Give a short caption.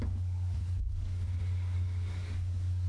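Steady low hum that stays even throughout, with a few faint, indistinct sounds above it.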